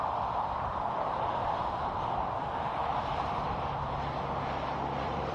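Highway traffic passing at speed: steady tyre roar from cars and a pickup, with a tractor-trailer's diesel engine adding a low, steady drone from about halfway through as the rig goes by.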